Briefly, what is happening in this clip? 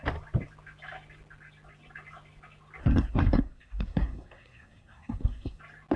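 Soft slime being poked, squeezed and slapped by hand on a tabletop: irregular squelches and slaps.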